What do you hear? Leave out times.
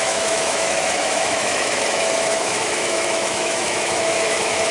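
O gauge model trains running at track speed: a steady whir of the locomotives' motors and wheels on the rails.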